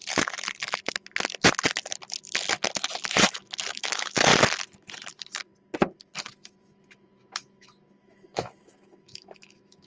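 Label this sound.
foil wrapper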